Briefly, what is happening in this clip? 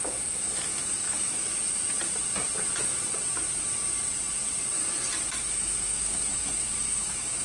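A steady high hiss with scattered light clicks and taps from metal feeding tongs holding a rat against a plastic rack tub and its bedding.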